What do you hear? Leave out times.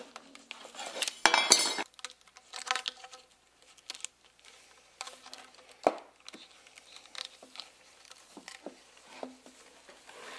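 Hand tools and metal parts being handled on a wooden workbench: a series of sharp clicks and metal clinks.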